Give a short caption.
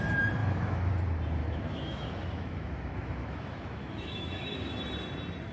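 Urban street traffic: a steady hum of passing vehicles that swells and fades, with a few short faint high tones such as distant horns.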